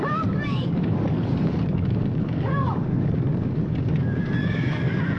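A horse whinnying several times, with a long wavering whinny about four to five seconds in, over a steady low rumble.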